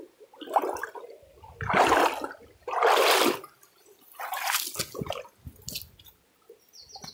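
Footsteps in soaked sneakers wading out of shallow river water: about five soft sloshing, squishing steps, roughly one a second.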